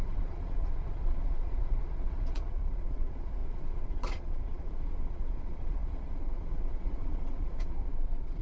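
Semi-truck's diesel engine idling, a steady low rumble heard from inside the cab, with two short sharp clicks about two and a half and four and a half seconds in.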